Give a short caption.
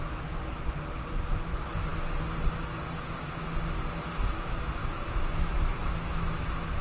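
Steady background noise with no speech: a low rumble under a hiss, with a faint steady hum.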